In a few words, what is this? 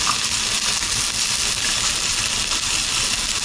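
frying fish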